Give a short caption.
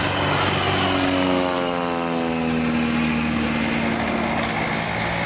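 Light single-engine propeller plane flying past.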